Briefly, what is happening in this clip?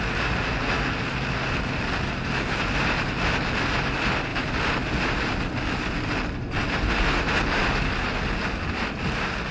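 Heavy wind-driven thunderstorm rain hitting a moving car's roof and windshield, with tyre noise on the streaming wet road, heard inside the cabin.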